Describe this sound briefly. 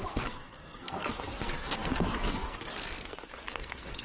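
Mountain bike riding fast down a steep, rough dirt trail, heard from the bike or rider: steady tyre and wind rush with irregular rattles and knocks as it goes over roots and bumps.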